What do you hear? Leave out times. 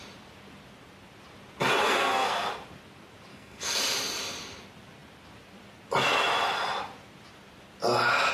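A young man breathing hard through a set of dumbbell shoulder presses.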